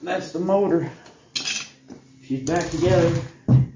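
Metal hand tools and engine parts clinking and clattering in a few short clusters, with one sharp, loud knock near the end.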